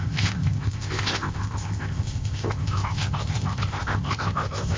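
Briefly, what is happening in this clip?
A dog panting, with scattered rustles and crunches of dry leaves underfoot.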